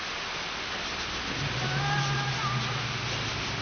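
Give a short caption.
Jeep Wrangler JK Unlimited's engine running at low revs as it crawls on a rock ledge, faint under a steady hiss.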